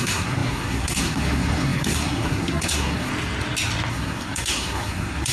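Metal spatula and ladle clanking and scraping against a steel wok while stirring chicken heads, a sharp clack roughly once a second over a steady low rumble.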